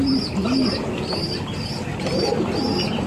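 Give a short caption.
A flock of Muscovy ducks makes a murmur of soft, low calls.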